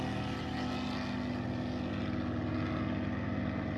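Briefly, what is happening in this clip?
Racing jet boat's engine running hard at speed.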